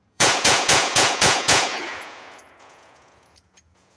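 Six rapid pistol shots in about a second and a half, a Bill Drill string, with echo fading away afterward.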